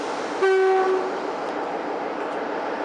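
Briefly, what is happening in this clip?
Class 47 diesel locomotive's Sulzer twelve-cylinder engine running steadily.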